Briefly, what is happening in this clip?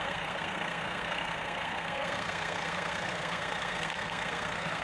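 Fire engine's engine running steadily at idle, a continuous low hum under an even noise.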